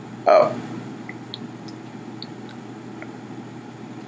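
A short spoken 'Oh', then faint scattered clicks and ticks as a saxophone mouthpiece on a plastic marker-cap adapter is pushed and worked onto the end of a drilled carrot.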